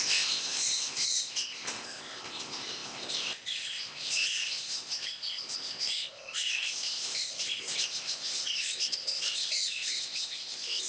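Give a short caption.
A flock of caged budgerigars chattering: a dense, steady mix of warbles, chirps and squawks.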